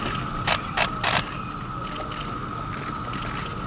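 Three sharp clicks in quick succession about half a second in, over a steady high-pitched hum.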